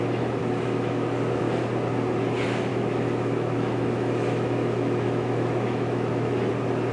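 Steady low hum of a fan or ventilation running, with one faint click about two and a half seconds in.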